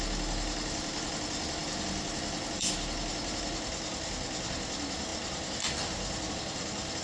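Steady low engine-like rumble and hiss, broken twice by a sharp click about three seconds apart.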